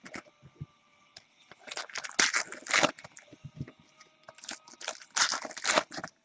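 Hands handling baseball cards and crinkly plastic card holders: irregular rustling and crinkling in short clusters, with quiet gaps between them.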